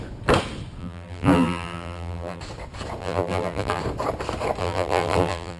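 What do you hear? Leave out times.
Scissors snipping through a manila-folder paper template, with paper rustling and a couple of sharp knocks as the folder and tools are handled.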